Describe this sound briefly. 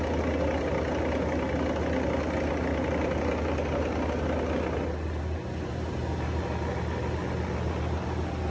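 Steady drone of an engine running in a boat's engine room, holding one even tone.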